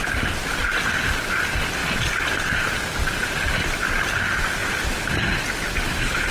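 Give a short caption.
Stand-up paddleboard paddling.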